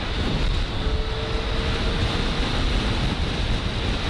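Steady rush of wind on the microphone of a Honda CBR 600 F motorcycle at motorway speed, with the bike's running noise beneath it.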